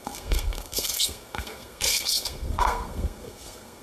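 A spatula scraping and tapping against a small plastic cup as it scoops buttercream, then smearing the icing onto a cake board: a series of short scrapes and clicks.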